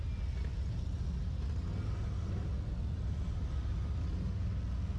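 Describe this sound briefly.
Large touring motorcycles running at low speed as they weave through a cone course: a steady, loud, low engine rumble with no sharp events.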